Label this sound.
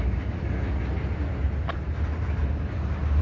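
freight train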